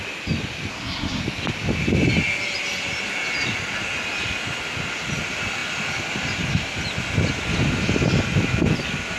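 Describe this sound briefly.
Outdoor rural ambience: a faint, steady high chorus of animal calls, broken by irregular low gusts of wind buffeting the microphone.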